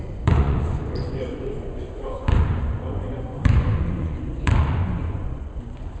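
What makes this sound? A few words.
basketball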